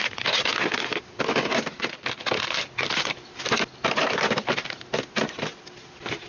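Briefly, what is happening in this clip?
Plastic toiletry bottles and packaging knocking together and crinkling as they are packed by hand into a cardboard box, in irregular bursts with short lulls.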